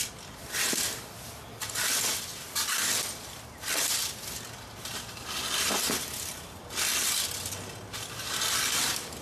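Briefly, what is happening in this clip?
Sun Joe reel mower's spinning blades cutting tall grass in short pushes.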